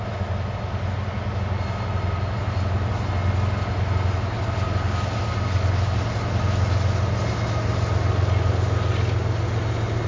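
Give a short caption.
Diesel-electric freight locomotives approaching on the main line: a steady, deep engine drone that grows steadily louder as the train draws near.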